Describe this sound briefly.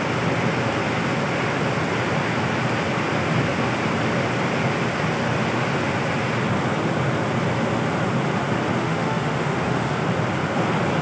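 Heavy rain pouring down in a steady, even rush that does not let up.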